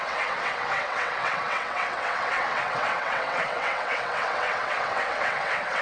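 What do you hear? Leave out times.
Model railway trains running on the layout.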